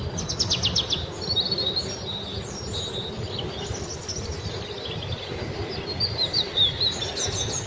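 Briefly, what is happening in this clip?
Small songbirds chirping and singing.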